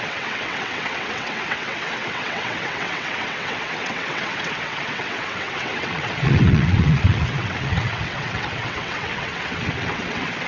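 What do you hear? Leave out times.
Heavy rain falling steadily.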